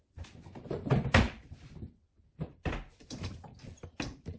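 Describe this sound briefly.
Kitchen wall-cupboard doors being opened and shut, with a string of knocks and thuds.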